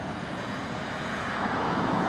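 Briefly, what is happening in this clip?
Road noise of a car driving.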